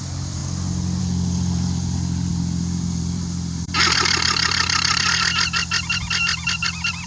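A llama giving its shrill alarm call, a rapid, repeating series of high-pitched notes that starts about three and a half seconds in. Under it a steady low mechanical hum runs throughout.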